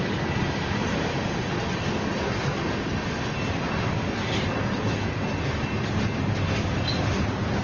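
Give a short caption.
Freight cars (covered hoppers, boxcars and tank cars) of a long freight train rolling past: a steady rumble of steel wheels on rail, with repeated irregular clicks and clanks as the wheels cross rail joints.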